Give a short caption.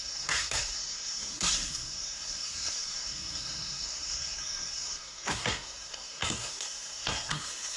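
Wood being chopped by hand with a blade.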